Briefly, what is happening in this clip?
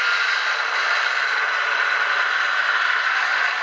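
Electric circular saw running and cutting across a wooden board: a steady high whine over the rasp of the blade through the wood.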